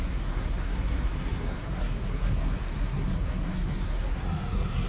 平安公園, Da’an Dist., Taipei City - in the Park
in the Park
Taipei City, Taiwan, 28 July